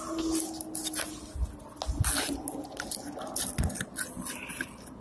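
A tube of white lithium grease being handled and squeezed out onto a fingertip: small clicks, crinkles and squishing, with a sharp tap about three and a half seconds in.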